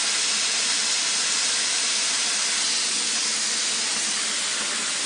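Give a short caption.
Oxy-fuel cutting torch on a Victor DC2400 duplicator hissing steadily as its oxygen jet burns through 4-inch-thick metal plate.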